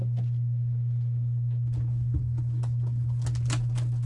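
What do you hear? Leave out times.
Plastic shrink wrap being torn and crinkled off a cardboard trading-card box.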